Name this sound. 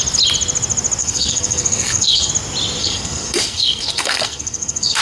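knife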